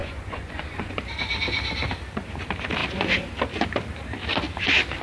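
Barbari goats bleating briefly, at the start and again about one and a half seconds in. Through the second half come a run of sharp clicks and knocks, the loudest about four and a half seconds in.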